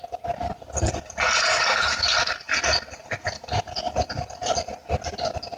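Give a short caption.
Apple slices frying in bubbling sugar syrup in a pan, with small crackles and pops throughout.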